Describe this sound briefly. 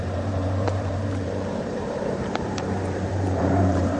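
Aircraft engine noise.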